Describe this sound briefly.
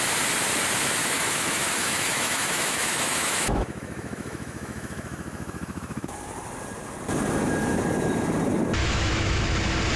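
Ka-52 attack helicopter's turbine engines and coaxial rotors running, in several clips joined by abrupt cuts.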